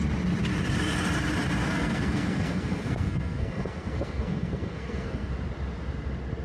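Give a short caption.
Class 180 diesel multiple unit pulling out and running close past, its underfloor Cummins diesel engines giving a loud, steady rumble that swells with bursts of hiss as the cars go by. The sound falls away as the train draws off.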